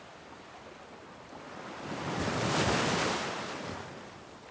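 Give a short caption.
Ocean surf.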